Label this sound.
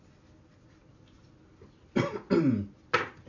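balsa wood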